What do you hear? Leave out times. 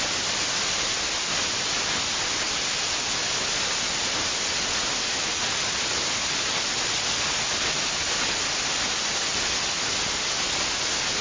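Loud, steady static hiss covering everything.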